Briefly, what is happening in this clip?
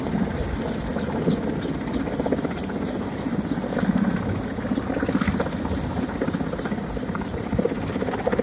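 Mi-8 helicopter's turbines and rotor running steadily as it hovers with a slung load.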